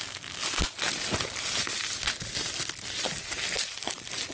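Plastic bubble-wrap bag crinkling and rustling as it is handled, with irregular sharp crackles, the loudest about a second in.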